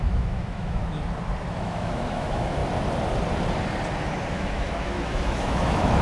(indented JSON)
{
  "title": "Міст, Вінниця, Вінницька область, Україна - Alley12,7sound11soundunderthebridge",
  "date": "2020-06-27 12:24:00",
  "description": "Ukraine / Vinnytsia / project Alley 12,7 / sound #11 / sound under the bridge",
  "latitude": "49.23",
  "longitude": "28.47",
  "altitude": "231",
  "timezone": "Europe/Kiev"
}